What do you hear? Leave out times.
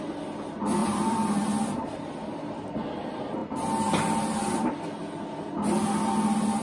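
HP Latex 54-inch vinyl cutter at work on a contour cut.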